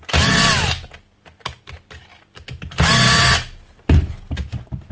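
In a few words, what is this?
magnetic drill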